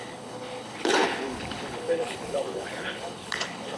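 A pitched baseball smacking into the catcher's mitt about a second in: one loud, sharp pop with a short ring-off. A smaller click follows near the end, with faint voices around it.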